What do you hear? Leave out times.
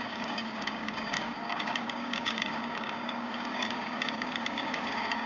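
Cabin noise inside an off-road rally car driving on a dirt track. The engine runs steadily under constant rattling and clattering from the car's body and fittings over the rough surface.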